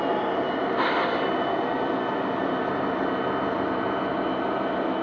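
G scale model freight train rolling by on garden railway track: a steady rumble of metal wheels on the rails, with a short hissing clatter about a second in.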